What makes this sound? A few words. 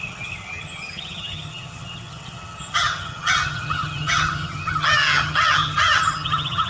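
crow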